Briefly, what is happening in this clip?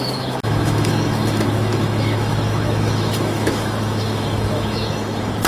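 Knalgas (oxyhydrogen from electrolysis) in a sealed plastic container ignited by a car ignition coil spark.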